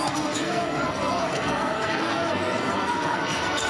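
Basketball being dribbled on a hardwood court, with a steady background of crowd voices in the arena.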